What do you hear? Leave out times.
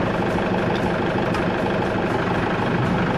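Compact tractor's diesel engine running steadily as the tractor drives up a slope.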